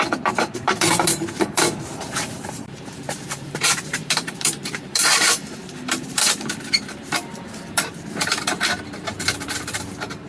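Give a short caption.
Steel tube pieces and welding magnets set down and shifted on a perforated steel welding table.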